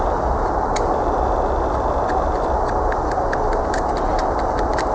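A Real Steel Bushcraft 2 knife, its D2-steel blade scandi-ground, whittling dead wood: scattered light clicks as the edge bites into the wood, over a steady background rush.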